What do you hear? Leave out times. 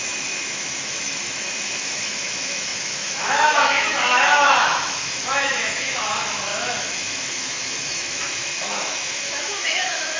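UV LED flatbed printer running as its print carriage travels over the bed: a steady hiss with a thin high whine.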